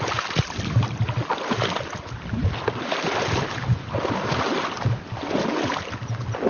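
Rushing water of a small stream, rising and falling in uneven surges.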